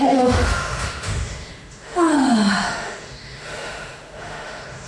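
A woman sighing out loud twice as she exhales through a stretch, each sigh falling in pitch: a short one at the start and a longer one about two seconds in. Faint bird chirps sound in the background.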